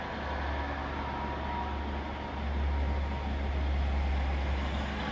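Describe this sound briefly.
Transport for Wales passenger train moving along the platform past the listener.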